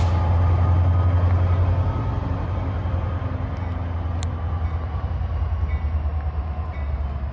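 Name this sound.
diesel locomotive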